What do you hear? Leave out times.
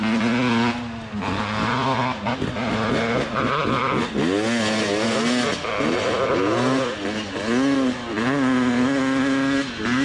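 Dirt bike engines revving in rising and falling glides as the bikes ride away up a hill, growing fainter and patchier.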